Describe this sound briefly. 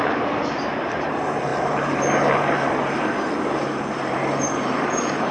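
Steady drone of a helicopter flying at a distance, with a low hum that fades in and out.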